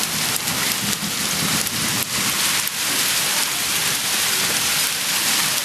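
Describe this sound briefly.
Heavy rain falling on a street and a stone window ledge, heard through an open window: a dense, steady hiss with many scattered sharp ticks of drops striking close by.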